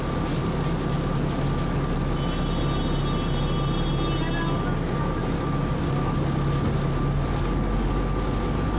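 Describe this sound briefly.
Interior of a Neoplan USA AN459 articulated diesel transit bus: the engine idles at a stop.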